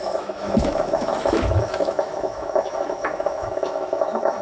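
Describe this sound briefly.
Stovetop moka pot on the boil, gurgling and hissing steadily as it spits steam, with scattered small pops and clicks.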